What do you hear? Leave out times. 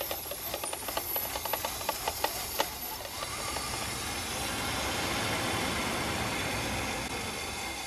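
Mercedes 420SEL's 4.2-litre V8 running with one fuel injector pulled out and spraying into a cup, so that cylinder gets no fuel. The owner blames the car's misfire on a bad KE-Jetronic fuel distributor.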